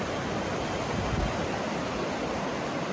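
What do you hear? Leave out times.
The Ganges, a Himalayan mountain river, flowing fast over rocks and shallow riffles: a steady, even rush of water.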